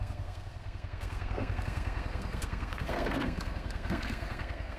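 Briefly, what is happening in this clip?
Utility side-by-side (UTV) engine running steadily.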